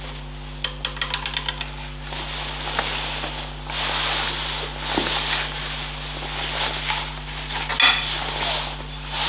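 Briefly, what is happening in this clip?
Steel spanner and socket wrench clicking and clinking on a bolt as it is tightened.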